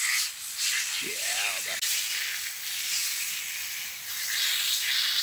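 Water spraying from a hose spray wand onto a cleaned grouse held in gloved hands: a steady hiss.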